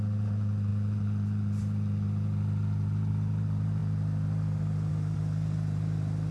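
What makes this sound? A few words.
car engine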